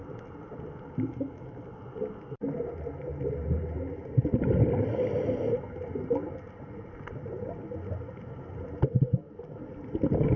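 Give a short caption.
Underwater sound of bubbling, gurgling water.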